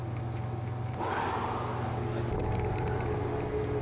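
Steady low electrical hum of the habitat's cooling unit and circulating fan running, with a short soft rustle about a second in.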